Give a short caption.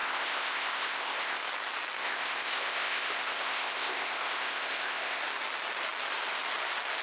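Heavy rain falling steadily in a downpour.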